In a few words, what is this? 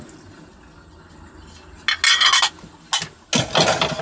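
sink tap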